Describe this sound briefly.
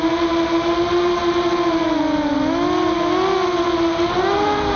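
Walkera F210 racing quadcopter's motors and propellers whining in flight, a steady high buzz.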